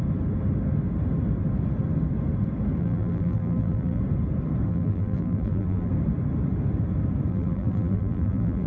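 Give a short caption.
Airbus A320 cabin noise heard from a window seat during the climb after takeoff: a steady, deep, even rumble of the engines and rushing air, with a faint steady hum above it.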